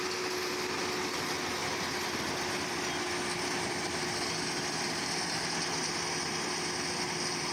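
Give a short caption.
Full-feed combine harvester running under load as it cuts and threshes rice paddy.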